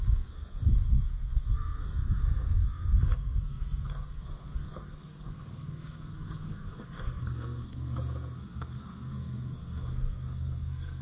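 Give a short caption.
Crickets chirping steadily in a fast, even pulse.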